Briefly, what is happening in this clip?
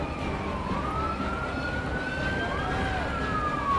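An emergency vehicle siren running through its modes.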